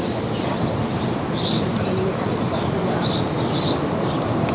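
Birds chirping: repeated short, high chirps over a steady background hum.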